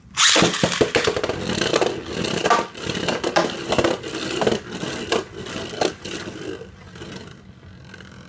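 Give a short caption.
Sharp plastic clicks as a Valtryek V2 Limited Unite Beyblade is snapped together by hand.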